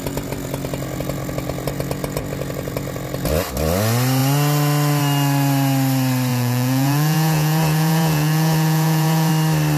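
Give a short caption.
Stock Husqvarna 3120XP 119 cc two-stroke chainsaw idling.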